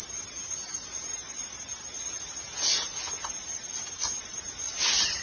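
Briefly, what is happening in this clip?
A steady, high-pitched chorus of insects.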